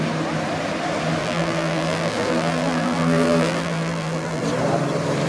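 A boat engine running steadily: a constant low hum with a hiss of wind and water over it.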